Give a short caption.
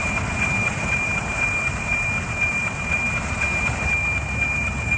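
NOAA 19 weather satellite's APT image signal, received and FM-demodulated by an RTL-SDR receiver: a steady high whistling tone over static hiss.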